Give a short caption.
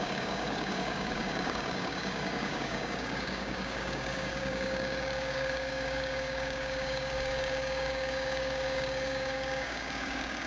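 Homemade CNC milling machine running a programmed arc cut.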